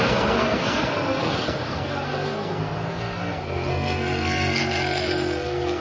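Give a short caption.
Two drag-racing cars, a dragster and a door car, launching side by side at full throttle. The engine pitch rises through each gear and drops at each shift, and the sound fades as the cars run away down the strip.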